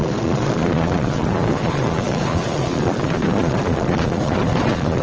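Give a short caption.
Police helicopter hovering low overhead: steady rotor and turbine noise with a low hum, and gusts of rotor downwash buffeting the microphone.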